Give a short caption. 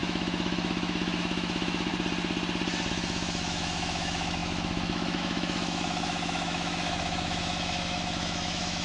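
Single-cylinder diesel engine running steadily, driving the large circular saw blade of a small sawmill.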